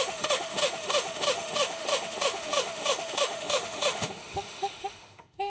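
A Generac standby generator's twin-cylinder engine is cranked over on its starter with the spark plugs out for a compression test, chugging at about four pulses a second. The cranking stops about four seconds in.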